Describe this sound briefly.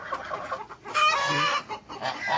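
A flock of domestic geese honking and calling over and over, many calls overlapping, some short and some drawn out.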